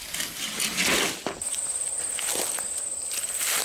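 Footsteps rustling through dry grass and leaves, loudest about a second in. Then, from about one and a half seconds in, a steady high-pitched insect trill starts and keeps going.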